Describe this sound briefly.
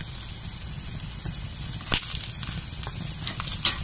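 Burger patties sizzling in a wire grill basket over a wood fire.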